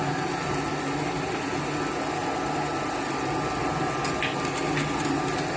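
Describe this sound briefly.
Charcoal briquette extruder machine running steadily, a constant motor hum with a thin high whine, as it pushes out a hexagonal charcoal briquette log.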